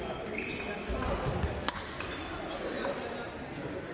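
Badminton play on a wooden sports-hall floor: shoes squeak in short high chirps four times, and a racket strikes the shuttlecock with a single sharp crack about two seconds in, over echoing background chatter and footfalls in the hall.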